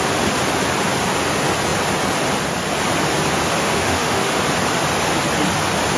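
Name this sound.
rushing noise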